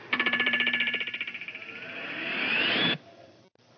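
Car engine running with a rapid, even pulsing beat after a cold start. A whine rises in pitch over its last second, then the sound cuts off abruptly.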